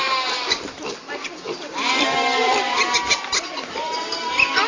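Young goats bleating repeatedly while begging for bottle milk at a fence: a call trailing off at the start, a longer wavering one about two seconds in, and another near the end.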